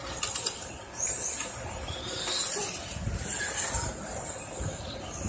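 Electric 1:10 touring cars' brushless motors whining as they race, the high-pitched whine rising and falling again and again as the cars speed up and slow down, over a low rumble.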